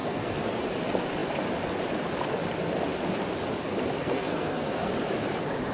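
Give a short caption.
Mountain stream rushing over rocks: a steady, even water noise.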